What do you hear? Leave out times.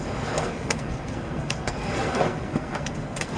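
Small wood campfire crackling, with sharp irregular pops, over a steady low rush.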